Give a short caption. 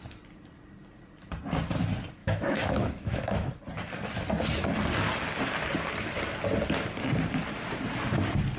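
Packaging being handled and unwrapped: plastic and bubble wrap crinkling and rustling.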